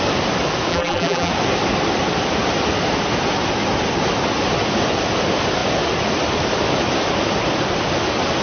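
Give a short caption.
Mountain stream rushing over boulders below a cascading waterfall.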